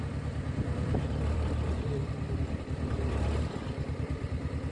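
Engine of a small old tipper truck running steadily with a rapid low chugging, while the truck's bed is raised to dump soil.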